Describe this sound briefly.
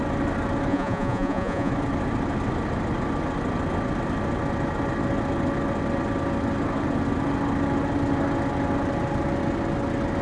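Steady mechanical hum of several fixed tones from the ferry Suzuran's engines and onboard machinery as she berths.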